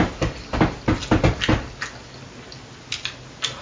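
A person chewing a mouthful of crispy fried fish: a quick run of wet smacking, crunching clicks, about four a second for two seconds, then a few sparse ones.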